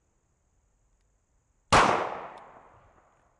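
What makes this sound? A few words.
gunshot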